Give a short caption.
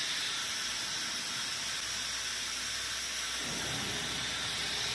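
Vacuum frying machine running with a loud, steady hiss.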